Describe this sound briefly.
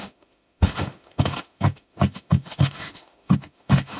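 Short-handled hoe chopping into packed clay soil.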